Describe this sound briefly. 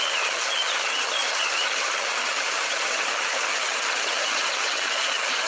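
Small shallow river running over riffles: a steady rush of flowing water.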